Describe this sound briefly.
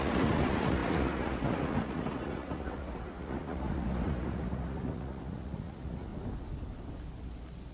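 Thunder in a heavy rainstorm.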